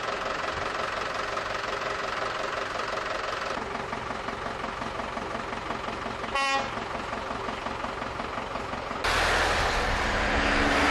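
Many car horns honking together in overlapping steady tones, from a flag-decked convoy celebrating. About eight and a half seconds in, a sudden cut to a louder rumbling outdoor noise with horns still sounding.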